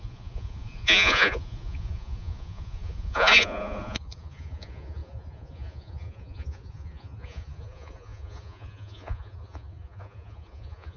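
Necrophonic ghost-box app sounding through a phone's speaker: a steady low hum with three short, echoing voice-like fragments. It cuts off about four seconds in, leaving quiet outdoor ambience.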